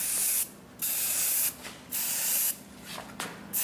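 Aerosol spray-paint can hissing in four short bursts, each about half a second long, with brief pauses between them as black paint is laid on in light passes.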